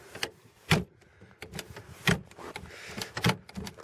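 Irregular clicks and knocks from a VAZ 2101 door's chrome outer handle, push-button latch and lock as the door is worked by hand. The two loudest knocks come about a second in and just past two seconds. The door sags on worn hinges, and the clicking is its latch being tried against the catch.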